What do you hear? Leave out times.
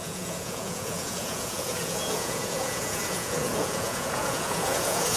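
Small narrow-gauge steam locomotive running with a train, steam hissing, growing steadily louder as it approaches.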